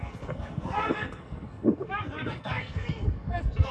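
Footballers shouting to each other on the pitch during a match, with a single thud a little under two seconds in.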